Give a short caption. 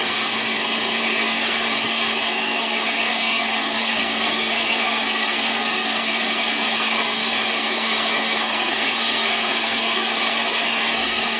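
Countertop kitchen blender running steadily at speed, a motor hum under a dense whir, blending a thick mole sauce of soaked ancho chiles, tomatoes and plantain with water.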